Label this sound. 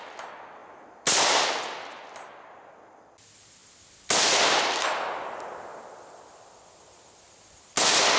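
rifle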